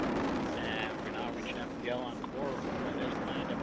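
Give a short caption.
Delta IV Heavy rocket climbing after liftoff.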